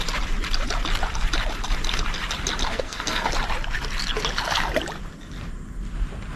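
Water splashing and trickling, a busy run of small splashes and drips that dies down about four and a half seconds in.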